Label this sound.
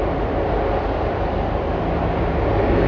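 diesel locomotive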